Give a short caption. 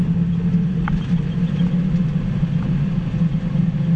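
Engine of a 1952 Ford F-8 truck running steadily under way, heard from inside the cab as a loud, even drone.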